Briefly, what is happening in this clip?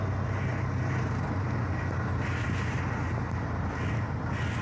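Steady engine drone and road noise of a moving vehicle, heard from on board.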